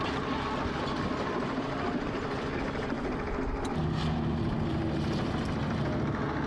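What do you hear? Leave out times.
A steady low engine drone with a few faint knocks.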